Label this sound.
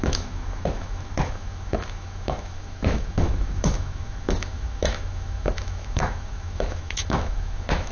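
clicks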